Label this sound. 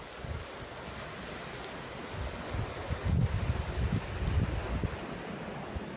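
wind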